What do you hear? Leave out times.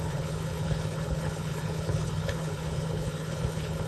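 Steady low mechanical hum at one fixed pitch, with faint scraping as a block of hard cheese is rubbed over a metal box grater.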